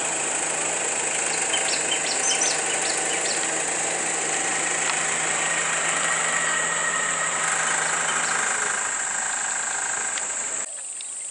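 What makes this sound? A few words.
bus engine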